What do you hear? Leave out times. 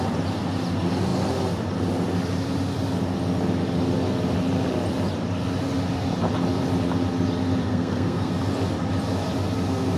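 Diesel locomotives of a freight train running as they approach, a steady engine note with its overtones over a rumble.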